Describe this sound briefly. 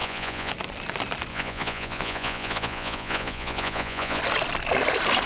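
Heavy monsoon rain pattering on floodwater and flooded fields: a dense, steady hiss of drops.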